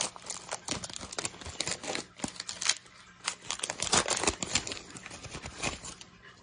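Foil wrapper of a football trading-card pack being torn open and pulled apart by hand: a run of irregular crinkles and rips that dies down near the end.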